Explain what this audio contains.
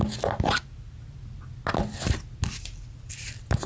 Sound effects > Objects / House appliances
I recorded myself opening and closing a facial-cream container - Quality: bit of reverb and white-noise.